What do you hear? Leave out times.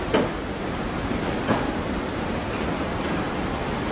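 Wool scouring machine running: a steady rushing noise like pouring water, with a few short sharp knocks along the way.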